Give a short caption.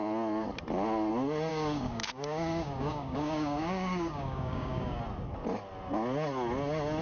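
Yamaha YZ125 two-stroke single-cylinder engine revving hard under race riding, its pitch climbing and dropping again and again with throttle and shifts.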